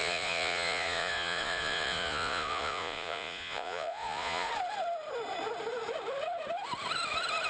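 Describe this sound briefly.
Electric motor and drivetrain whine of a Traxxas Summit RC truck driving over sand, its pitch rising and falling with the throttle.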